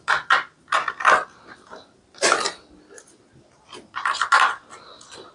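Short plastic clicks and rattles from a 5-way lever-type push-in connector (Wago-style) being handled and pressed onto its plastic mount, in a few quick clusters with quiet gaps between.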